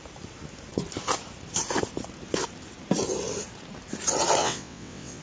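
Wooden spoon working in an enamel bowl of flour and liquid, faint. It gives a few sharp knocks against the bowl and two short scraping, stirring stretches in the second half.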